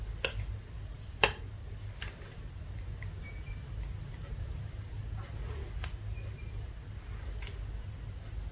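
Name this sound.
tweezers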